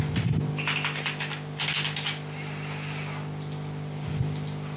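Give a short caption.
Typing on a computer keyboard.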